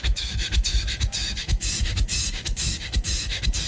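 Beatboxing into a handheld microphone over a stage sound system: a fast run of sharp percussive mouth sounds over deep bass hits.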